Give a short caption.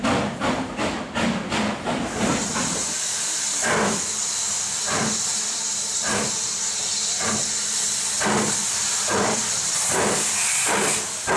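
LMS Black Five 4-6-0 No. 45337 pulling away with a train.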